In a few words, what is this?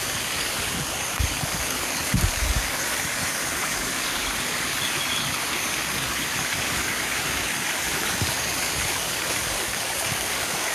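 stream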